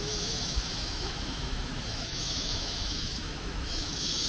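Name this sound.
insects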